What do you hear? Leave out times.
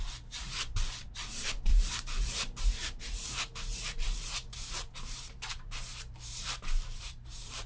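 A flat paintbrush scrubbing back and forth on a stretched canvas.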